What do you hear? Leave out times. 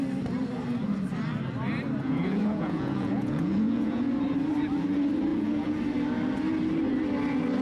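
Engines of 2000cc sprint-class autocross cars racing on a dirt track, held at high revs.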